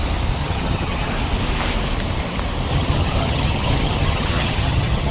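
Steady low rushing outdoor noise of wind on the microphone and flowing creek water, with one sharp click near the end.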